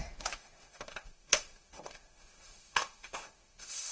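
Handling of a sheet of cardstock and a plastic scoring board: a soft thump near the start, then irregular light clicks and taps as the paper is moved and set down on the board.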